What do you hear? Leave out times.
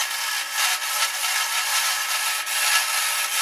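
A flat chisel scraping and cutting a spinning wooden hammer handle on a benchtop wood lathe, a steady rasping over the lathe motor's whine.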